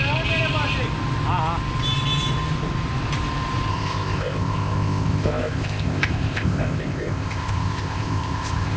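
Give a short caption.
Steady low rumble of busy street traffic and engines.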